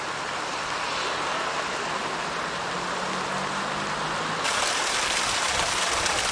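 Floodwater rushing and churning along a flooded street. About four and a half seconds in, it changes abruptly to a brighter, hissier splashing as a hose jets water over a wall onto the ground.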